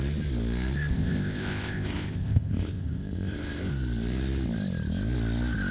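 KTM RC single-cylinder sportbike engine revving up and down over and over as the bike drifts in circles, with a thin high squeal from the sliding rear tyre.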